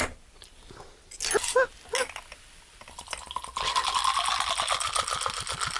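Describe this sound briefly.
A few sharp clicks and knocks of glass and cap.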